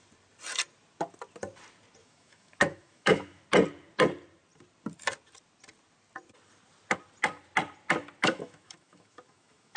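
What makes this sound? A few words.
wood striking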